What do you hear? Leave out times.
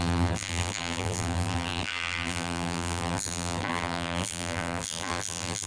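Ratchet wrench clicking in several runs of quick, even clicks while the bolts of a 1998 Kawasaki KX125's intake manifold and reed valve block are turned out.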